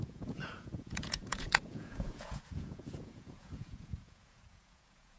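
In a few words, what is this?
air rifle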